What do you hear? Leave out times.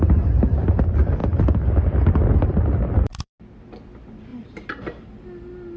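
Fireworks display: dense crackling with many sharp pops over a continuous low rumble of explosions.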